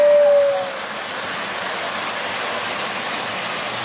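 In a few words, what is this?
model train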